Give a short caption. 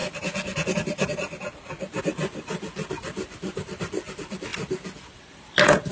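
Watercolour pencil scratching and rubbing on paper as a drawing is coloured in.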